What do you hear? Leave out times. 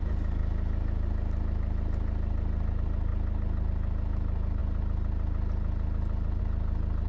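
A vehicle engine running steadily with a loud low drone.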